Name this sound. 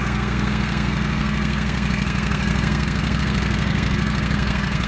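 motorcycle engine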